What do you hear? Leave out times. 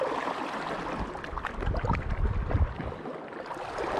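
Small waves washing and lapping over the shallow reef rocks at the shoreline, swelling and easing a couple of times, with wind on the microphone.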